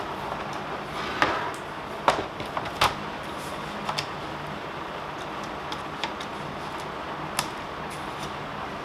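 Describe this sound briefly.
Scattered clicks and knocks of a picture frame and its cardboard backing being handled and turned on a wooden table, with a small plastic tool pressed along the frame's edge.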